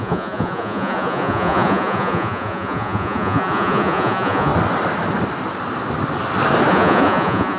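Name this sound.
ocean waves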